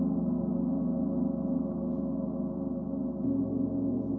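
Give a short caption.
Large planetary gongs (Sun, Full Moon and Earth) played continuously with a mallet: a dense, sustained wash of low overlapping tones that swells afresh a few times as the gong is worked again.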